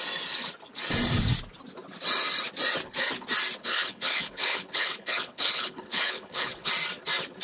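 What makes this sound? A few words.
drill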